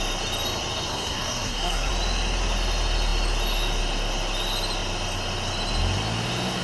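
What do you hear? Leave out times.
A vehicle engine idling.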